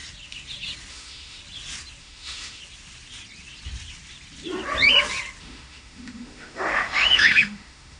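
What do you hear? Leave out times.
Cockatiels chirping.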